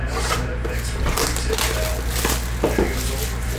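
Small cardboard trading-card boxes being handled and set down on a table: a handful of light knocks and taps with some rustling, over a steady low hum.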